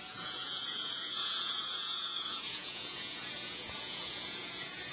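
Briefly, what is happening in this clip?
Loud steady hiss over a faint low hum.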